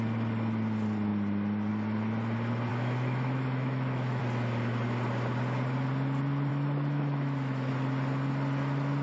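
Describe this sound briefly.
Car engine heard from inside the cabin while driving.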